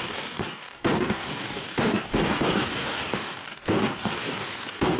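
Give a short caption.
Klasek Pyrotechnology 2020 128-shot, 30 mm calibre firework cake firing.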